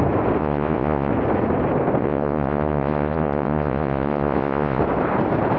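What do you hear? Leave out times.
Wind buffeting the camera's microphone: a loud, steady rushing noise that does not let up.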